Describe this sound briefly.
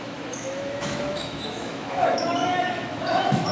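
A basketball bounces on a hardwood gym floor amid players' indistinct calls, echoing in a large hall.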